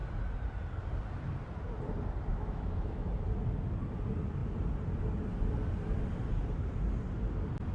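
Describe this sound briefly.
Steady rumble of road traffic.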